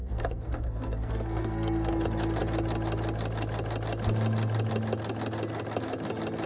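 A sewing machine running at speed: a rapid, even clatter of stitches over a low steady hum that shifts pitch about half a second in and again about four and a half seconds in.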